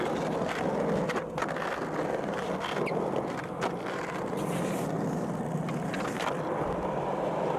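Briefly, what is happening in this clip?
Skateboard wheels rolling on a hard paved track, broken by about five sharp clacks of the board being popped and landed in shove-it tries.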